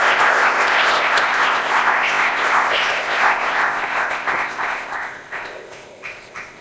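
Audience applauding, dense at first, then thinning from about four and a half seconds in to a few last scattered claps and dying away.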